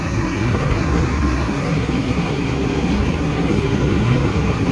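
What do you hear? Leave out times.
Steady road and engine noise of a moving car, heard from inside the cabin.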